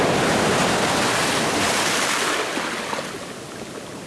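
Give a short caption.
Ocean surf breaking on the beach.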